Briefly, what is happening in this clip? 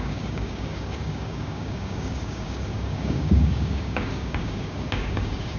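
Chalk on a chalkboard during writing.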